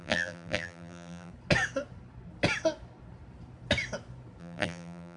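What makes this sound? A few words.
cough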